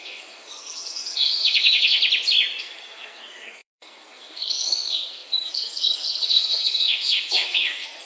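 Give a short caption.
Birds singing.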